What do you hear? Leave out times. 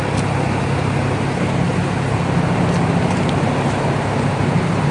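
Infiniti G35 coupe's 3.5-litre V6 idling steadily, heard from low behind the exhaust, with a few faint ticks.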